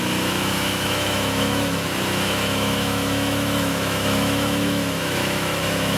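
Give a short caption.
Two cars accelerating hard down a drag strip, their engine notes rising in pitch through the gears and fading into the distance.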